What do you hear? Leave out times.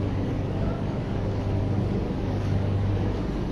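Steady low hum of a double-decker electric train standing at a station platform, with faint passenger chatter.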